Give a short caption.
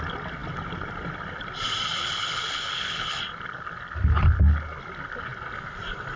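Scuba diver breathing through a regulator, heard underwater.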